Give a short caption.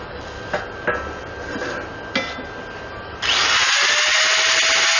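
Electric angle grinder, a few light knocks of handling.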